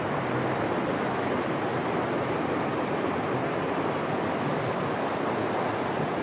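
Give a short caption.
Mountain stream rushing over rocks, a steady noise of white water.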